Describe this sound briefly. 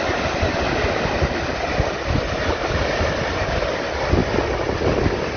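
Small surf breaking and washing up a sandy beach, with wind buffeting the microphone.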